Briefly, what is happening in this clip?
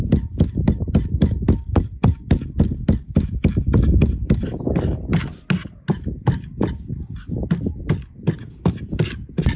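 Knife chopping vegetables on a cutting board.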